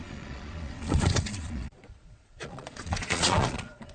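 A car tyre crushing objects on pavement. Over a low engine rumble there is a short crushing burst about a second in as the tyre goes over juice cartons. After a cut comes a second, louder crushing noise that peaks about three and a half seconds in as a tyre presses onto another object.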